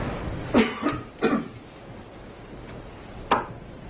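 A person coughing: three short coughs in the first second and a half, then one more about three and a half seconds in.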